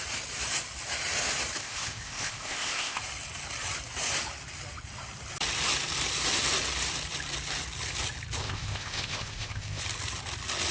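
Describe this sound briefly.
A thin plastic bag rustling and crinkling as a large fish is pushed into it and the bag is knotted shut, with some wet sloshing from the fish and water in a steel basin.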